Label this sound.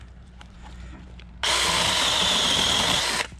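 chainsaw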